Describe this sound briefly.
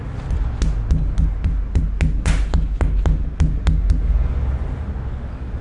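Wooden paddle tapping and beating a block of clay to firm and square it, a quick irregular series of sharp taps.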